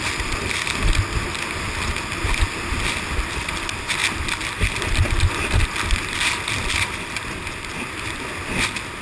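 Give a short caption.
Plastic sled sliding fast over crusty snow: a continuous hiss and scrape of the sled's base, broken by frequent bumps and knocks as it rides over the uneven surface.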